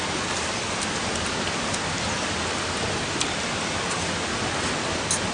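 Steady rushing noise with a few faint clicks, one about a third of half a second in and a couple near the end.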